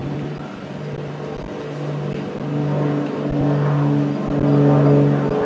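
A motor's steady hum, broken by short dropouts, growing louder about three and a half to four and a half seconds in.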